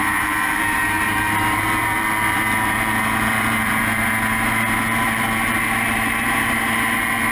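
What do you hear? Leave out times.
Race car engine, a Mazda RX-7 rotary in IT7 trim, running hard at high revs.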